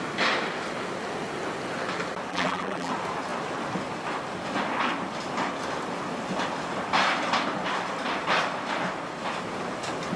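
Hurricane wind and heavy rain: a steady rushing noise, with gusts surging every second or two.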